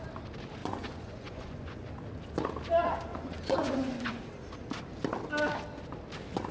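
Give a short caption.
Tennis rally on a clay court.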